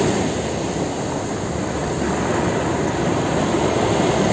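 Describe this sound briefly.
Small waves breaking on a fine shingle beach and washing back, the surf swelling and fading several times.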